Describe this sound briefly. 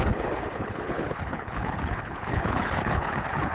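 Steady road and wind noise of a moving car heard from inside.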